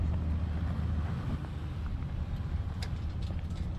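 Off-road 4x4's engine running steadily at low speed as it crawls the rock trail, with a few sharp knocks about three seconds in.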